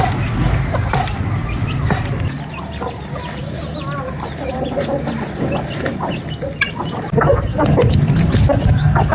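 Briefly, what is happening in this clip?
Chickens clucking.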